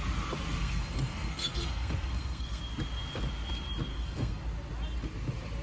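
Steady low rumble of vehicle noise, with scattered light clicks and knocks from the Civic's gear lever being worked by hand.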